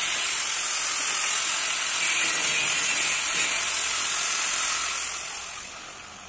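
Angle grinder with a cutting disc, cutting a steel T-profile bar: a steady, high, hissing grind. Near the end it winds down and fades away.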